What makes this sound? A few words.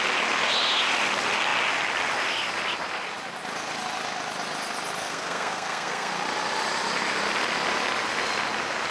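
go-kart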